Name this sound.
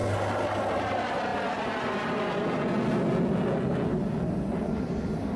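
jet engine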